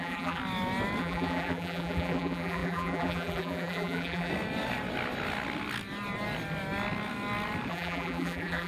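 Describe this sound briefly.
Petrol-engined Wiplash model helicopter with a rotor of about 1.7 m flying aerobatics: the engine and rotor blades run continuously, their pitch swinging up and down again and again as the helicopter manoeuvres and passes back and forth.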